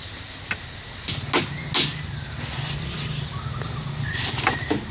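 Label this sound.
hatchet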